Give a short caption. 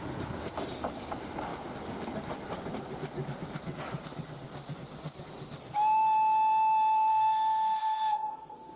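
Px29-1704 narrow-gauge steam locomotive sounding its steam whistle.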